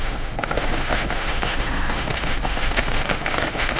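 Paper US dollar bills rustling and crinkling as a stack of notes is leafed through and sorted by hand, with many small flicks of paper.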